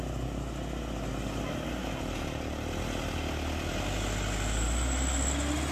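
Diesel engine of a Mitsubishi Fuso Canter truck working hard at high revs as the truck climbs a steep gravel slope and passes close by, growing louder about four and a half seconds in.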